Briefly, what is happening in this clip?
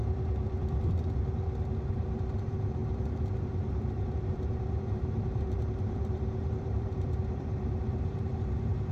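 Cummins ISX diesel engine of a 2014 Motor Coach Industries D4500CT coach running steadily: a deep rumble with a constant whine-like tone over it and no change in speed.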